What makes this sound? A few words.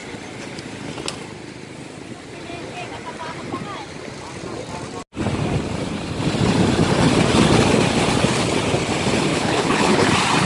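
waves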